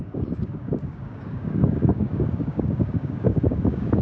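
Wind buffeting the microphone of a vehicle moving along a paved street, with road and engine noise underneath: a low, irregular rumble that eases slightly about a second in.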